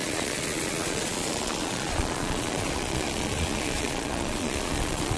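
Paddlewheel aerators in shrimp ponds churning and splashing the water, a steady rushing sound.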